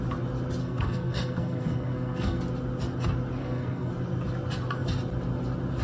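A block of cheese being sliced on the slicing blade of a stainless steel box grater: short, soft scrapes at irregular intervals, about ten strokes in all, over a low steady hum.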